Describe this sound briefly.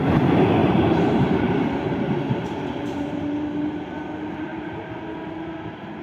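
ER2 electric multiple unit passing close by on the rails, a dense running noise with a few steady tones.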